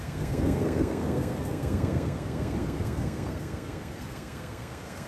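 Heavy driving rain with a rolling rumble of thunder that swells about half a second in and slowly dies away over the next few seconds.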